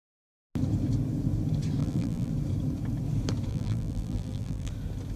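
Steady low rumble of road and engine noise inside a moving car's cabin, starting abruptly about half a second in, with a few faint clicks over it.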